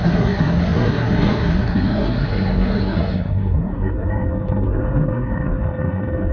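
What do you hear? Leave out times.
CFMoto 800 ATV engine running steadily under throttle while it drives through muddy water, with water splashing.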